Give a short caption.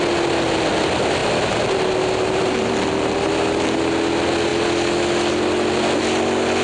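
Moto Morini 350 racing motorcycle engine running hard.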